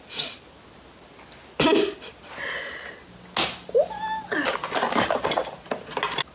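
Handling noises from makeup gear: a sharp click about three and a half seconds in, a brief rising squeak, then a quick run of small taps and rustles.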